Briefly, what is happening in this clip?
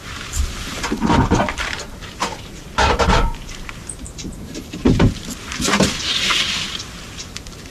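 Camping gear being handled by hand.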